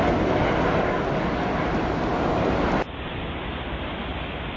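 Steady jet-engine roar of an American Airlines Boeing 777 climbing out after take-off. About three seconds in it cuts abruptly to a quieter, duller steady rush from a Malaysia Airlines Boeing 737 taking off.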